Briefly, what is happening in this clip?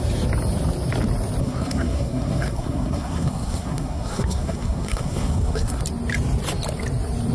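Scattered clicks and knocks of hands working the GoBoat's electric-motor mount, loosening it and pulling it up, over a low steady rumble of handling noise.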